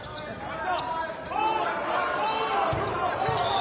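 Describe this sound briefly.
Basketball game in a large indoor arena: a ball bouncing on the hardwood court under the voices of players and crowd echoing in the hall.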